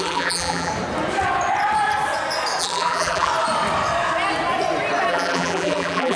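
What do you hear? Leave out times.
Basketball game in a gym: a ball bouncing on the hardwood floor, sneakers squeaking, and players and spectators calling out in an echoing hall.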